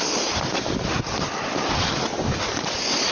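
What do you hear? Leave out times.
Skis sliding and scraping over packed snow on a descent, with wind rushing over the microphone and irregular knocks and scrapes throughout.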